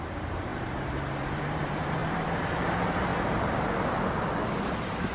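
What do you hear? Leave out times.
Road traffic ambience: a steady hum of passing cars.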